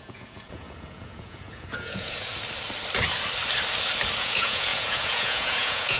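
Masala with eel frying in a stainless-steel pan, a soft sizzle that grows louder about halfway through as a metal spoon stirs and scrapes, with a few sharp knocks of the spoon against the steel.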